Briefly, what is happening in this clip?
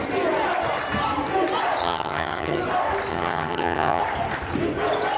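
Basketball dribbled and bouncing on a gym's hardwood floor during live play, with many short knocks, over a steady din of indistinct voices from players and crowd echoing in the large hall.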